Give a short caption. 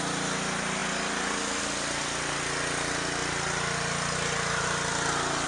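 Honda GCV190 single-cylinder engine of a gas pressure washer running steadily, with the hiss of water jets from a pressure-washer water broom spraying concrete.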